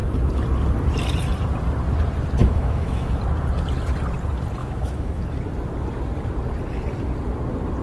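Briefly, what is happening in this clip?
Small waves of calm sea water lapping and trickling at the shore, over a steady low rumble, with a few brief faint ticks.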